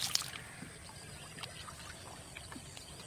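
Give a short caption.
Pond water splashing as fishermen wade and work a net by hand with a large fish in it.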